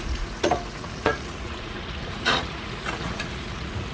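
Breaded chicken pieces sizzling steadily in the hot oil of an open pressure fryer, while a utensil stirs them, giving several short clicks and knocks against the metal; the sharpest comes about two and a half seconds in.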